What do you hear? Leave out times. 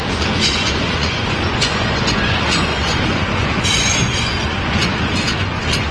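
Pair of BNSF diesel locomotives passing close at speed with a freight train.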